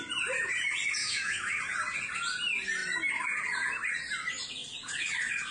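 Many caged songbirds singing at once, a dense, unbroken chatter of overlapping chirps and trills.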